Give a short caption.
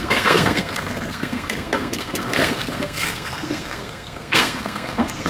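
Hand trowel scraping and patting wet cement mortar out of a bucket, an irregular run of short scrapes and sharp knocks.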